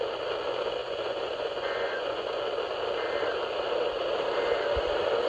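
Steady static hiss from a Midland NOAA weather radio's speaker, with no voice on the channel.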